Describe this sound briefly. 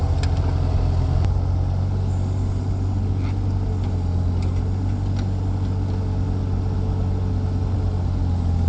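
Compact excavator's diesel engine running at a steady speed while digging.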